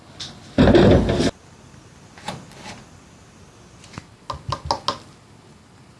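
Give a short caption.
Kitchenware being handled: scattered light knocks and clinks of a glass bowl and pan.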